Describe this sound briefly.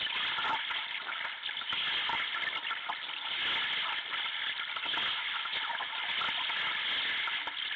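Steady, loud rush of choppy sea water against a sea kayak's hull and deck as it is paddled, mixed with wind, heard close up from a camera fixed on the deck.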